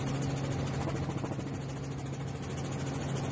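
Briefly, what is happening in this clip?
Light helicopter in flight heard from inside the cabin: the engine and rotor run with a steady low hum over a constant roar of wind and machinery.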